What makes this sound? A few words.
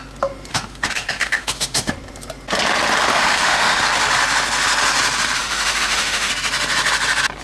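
food preparation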